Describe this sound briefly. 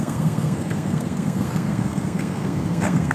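Footsteps crunching on gravel, a few irregular steps, over a low steady rumble.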